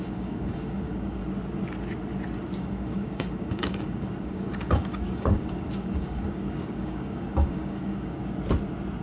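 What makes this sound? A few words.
tarot cards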